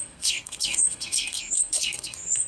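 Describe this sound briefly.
Canary nestling begging to be fed.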